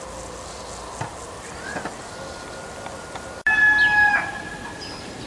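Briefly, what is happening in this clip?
Birds calling and whistling.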